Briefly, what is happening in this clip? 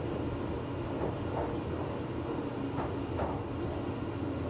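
Meitetsu 6800-series electric train running, heard from inside the front car, with steady rolling noise and wheels clicking over rail joints.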